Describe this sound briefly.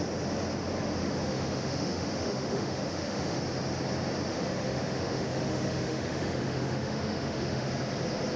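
Steady drone of an idling diesel truck engine, a low even hum with a constant high hiss over it.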